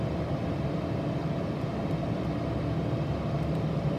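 Steady low background hum, even in level throughout, with no clicks or other events.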